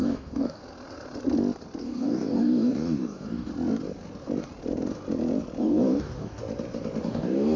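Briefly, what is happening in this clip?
KTM EXC 300 TPI two-stroke enduro engine with an FMF exhaust, revved up and shut off over and over: many short throttle blips and rising pulls.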